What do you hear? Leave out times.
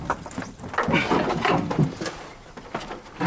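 Hand work on metal parts in an old truck's engine bay: irregular squeaks, scrapes and sharp metal clacks.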